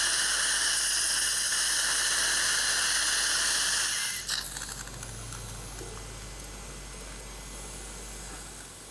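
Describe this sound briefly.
Implant surgical handpiece whining steadily at a high pitch as a drill bores the implant site in the jawbone.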